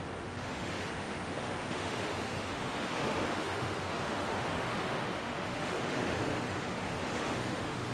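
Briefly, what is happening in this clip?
Small waves washing onto a sandy beach.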